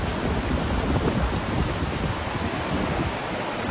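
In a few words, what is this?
wind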